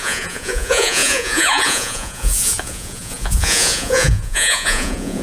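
People laughing and exclaiming in short bursts without clear words.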